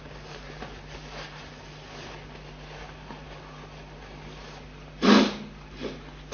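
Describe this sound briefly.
A man sniffling, with a tissue at his nose.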